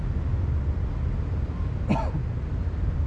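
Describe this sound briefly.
Steady low outdoor background rumble.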